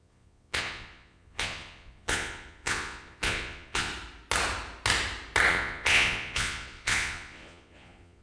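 About a dozen loud, sharp thumps or knocks, evenly spaced and coming slightly faster, each one ringing on in a reverberant hall.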